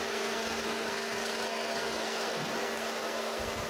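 Steady mechanical hum with a constant low drone over a hiss.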